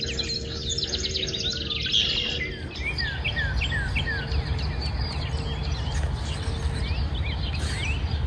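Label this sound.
bird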